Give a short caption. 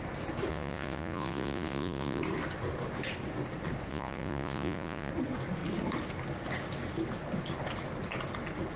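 French bulldog chewing freeze-dried raw chicken treats, with irregular crisp crunches and clicks as the pieces break.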